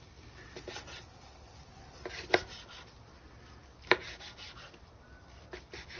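Chef's knife slicing a cooked chuck-eye steak on a cutting board: quiet sawing strokes through the meat, with two sharp taps of the blade on the board, about a second and a half apart.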